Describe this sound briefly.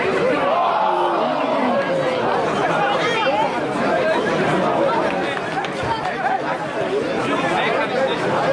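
Many voices shouting and chattering over one another: football players calling on the pitch and spectators talking.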